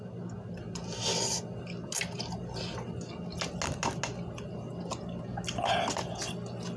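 A person chewing and slurping instant cup noodles, with a few sharp clicks of a plastic fork against the cup around two and four seconds in.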